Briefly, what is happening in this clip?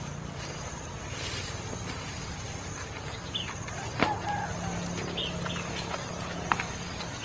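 Outdoor ambience: short bird chirps now and then over a steady high insect drone and a low hum.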